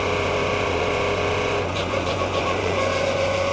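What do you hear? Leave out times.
Tractor-mounted PZ CM 186 drum mower running off the International Harvester tractor's PTO.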